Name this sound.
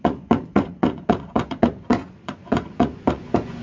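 car body panel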